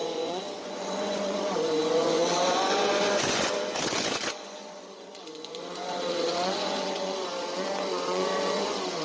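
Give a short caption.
Bissell PowerForce upright vacuum cleaner running over a shag rug, its motor whine rising and falling in pitch as the head is pushed about.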